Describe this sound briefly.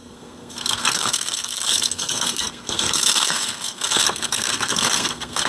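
Crumpled aluminium foil crinkling and crackling as it is pulled back by hand from a stack of bent spruce capstrips.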